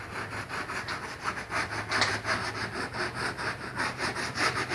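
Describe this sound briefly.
Damp sea sponge scrubbing wet grout across a glass mosaic panel in quick, even back-and-forth strokes: wiping away excess grout.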